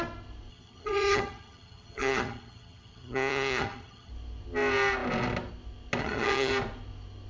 Mladinska, Maribor, Slovenia - late night creaky lullaby for cricket/24
just like doors were not really in the mood ... but cricket did not mind
29 August